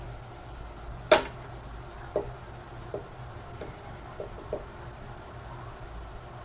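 Sequre mini battery spot welder firing a short pulse of about 7 ms in auto-weld mode, a single sharp snap about one and a half seconds in as the probes weld nickel strip to a lithium cell. A few fainter ticks follow, and another sharp click comes right at the end.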